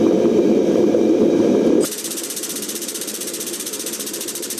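Air-over-hydraulic 20-ton bottle jack's air pump running while the press squeezes red-hot steel. It makes a loud steady noise, then about two seconds in drops to a rapid, even pulsing of about eight strokes a second.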